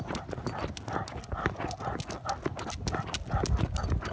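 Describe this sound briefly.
Two leashed dogs walking on a concrete sidewalk: quick, irregular clicks of their claws and collar tags.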